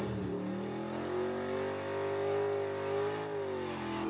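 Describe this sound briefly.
V8 car engine revving hard under acceleration, its pitch climbing and shifting.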